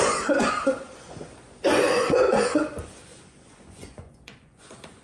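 A person coughing: two coughing fits about two seconds apart, each lasting about a second.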